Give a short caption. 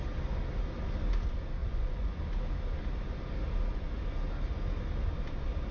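Steady cabin noise in an Airbus A310 cockpit during taxi: a continuous low rumble with a steady hum over it from the engines and aircraft systems.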